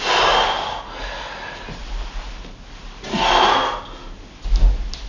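A man breathing hard through exertion during dumbbell squats and lunges: two loud, forceful exhalations about three seconds apart. A couple of short knocks come near the end.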